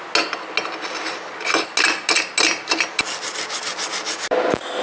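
Metal parts clicking and scraping as a nut, bolt and clamp are set in place on a steel block. About four and a half seconds in, a sharp crack and then a steady hiss and hum start: the TIG welding arc striking and burning on the nut.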